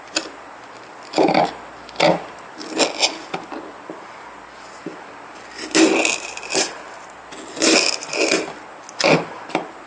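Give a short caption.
Kitchen knife cutting into a tomato on a plastic cutting board: irregular crisp slicing and sharp taps of the blade, in short clusters with pauses between.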